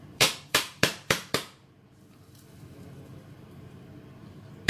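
Sharp hard knocks with a short ring: five in quick succession, then three more near the end. These come from a container being tapped against the rim of a glass bowl to knock out crushed chocolate-cookie crumbs.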